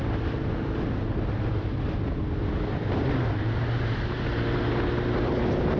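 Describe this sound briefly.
Motorcycle riding at highway speed.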